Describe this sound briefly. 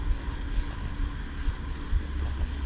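A vehicle engine running at a steady pitch with a low hum.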